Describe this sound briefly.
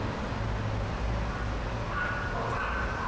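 City street traffic: a steady low rumble of passing vehicles.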